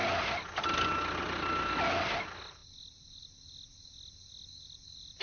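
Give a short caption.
A model tractor's engine runs steadily.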